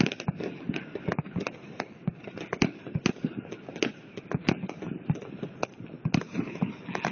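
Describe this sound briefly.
Fireworks going off.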